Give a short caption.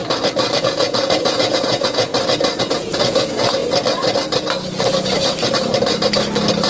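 High-pressure gas wok burner roaring steadily, with rapid, constant clattering and scraping of cooking utensils on the wok.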